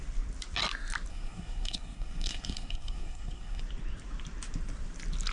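A person eating soup noodles: irregular chewing and short mouth sounds, the loudest about half a second in.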